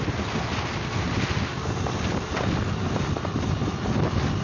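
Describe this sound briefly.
Wind buffeting the microphone of a moving vehicle, over a low rumble of engine and road noise.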